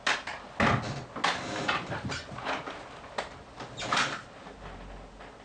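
Airsoft rifle being handled while its magazine is changed: several sharp clicks and knocks, scattered unevenly, the loudest near the start and about two-thirds of the way through.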